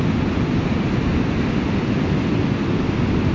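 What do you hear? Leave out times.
Steady rush of sea water against rocks.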